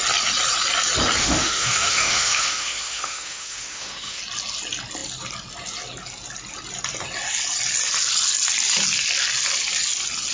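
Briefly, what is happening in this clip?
Egg-and-flour-battered chicken pieces deep-frying in hot oil.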